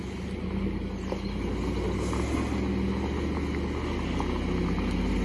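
Ford F-150 pickup driving slowly toward the listener on a dirt road, its engine running low and steady and growing louder as it approaches.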